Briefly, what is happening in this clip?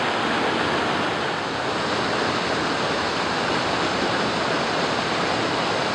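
Steady rushing of flowing stream water, an even, unbroken noise.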